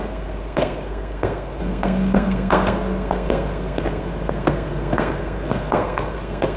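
Footsteps on tiled stairs: a run of sharp shoe taps, about two a second and unevenly spaced, over a faint room hum.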